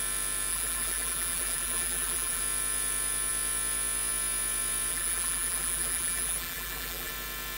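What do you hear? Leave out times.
Steady electrical mains hum and hiss on the audio line.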